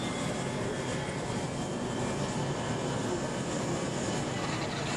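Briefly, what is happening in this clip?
Jet airliner's engines running as it taxis on the apron.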